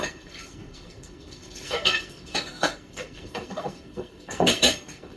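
Cutlery clinking and scraping against dinner plates during a meal: scattered short clinks, a pair near the start, more around two and a half seconds in, and a louder pair about four and a half seconds in.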